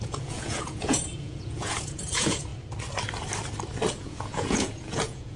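Fabric bags being rummaged and shifted by hand in a pile: irregular rustles and swishes of cloth, with a few light clinks of buckles or zip hardware.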